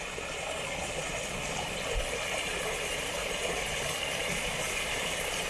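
Running water, a steady even rush, with one brief low thump about one and a half seconds in.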